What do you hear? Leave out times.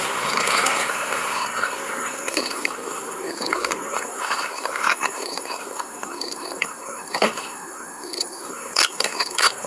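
Crickets chirping outdoors at night in a steady run of short, high chirps. A few sharp clicks cut through.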